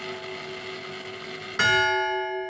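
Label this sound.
church bell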